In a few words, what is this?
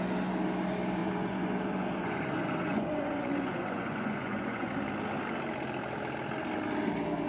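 tractor engine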